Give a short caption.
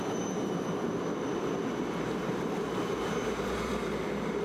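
Siemens low-floor tram running past at close range on street tracks: a steady rolling noise, with thin high whines held over it.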